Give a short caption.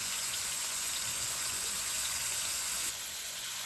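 Seasoned shrimp sizzling in hot oil in a frying pan.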